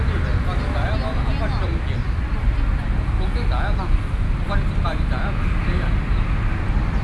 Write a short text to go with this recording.
Walking through the park, Aircraft flying through, Traffic Sound